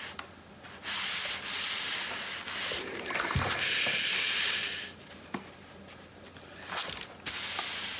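An iron and fingertips sliding and rubbing over a folded cotton fabric strip on a quilted ironing pad, a dry scraping hiss lasting a few seconds. There is a dull thump about three and a half seconds in and a sharp click about seven seconds in.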